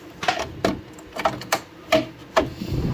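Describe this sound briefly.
Plastic front cover of a Huanyang GT VFD being handled and pressed shut: scattered clicks and knocks.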